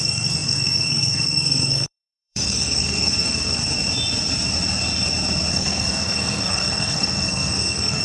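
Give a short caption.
Cicada chorus.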